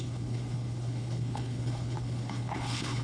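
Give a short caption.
Light handling of a paper planner: a single soft click early.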